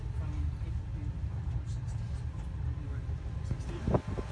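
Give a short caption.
Steady low rumble of a land train running along the road, heard from inside its open carriage.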